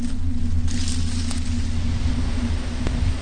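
Strong gusting wind, a rushing hiss that surges and flickers over a deep, steady low drone, slowly dying down.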